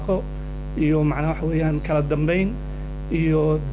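A man talking, with a steady low electrical mains hum running under his voice throughout.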